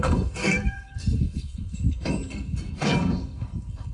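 Steel stand brackets being shifted and laid on a plywood tabletop: light knocks and scraping, then one sharp metallic clank about three seconds in.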